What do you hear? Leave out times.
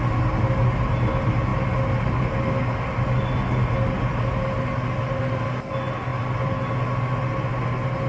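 CNC double-end facing and centering machine running steadily as its milling heads cut the ends of a train axle.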